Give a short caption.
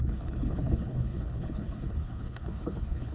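Steady rain falling, with scattered sharp taps of drops striking the camera over a low rumble.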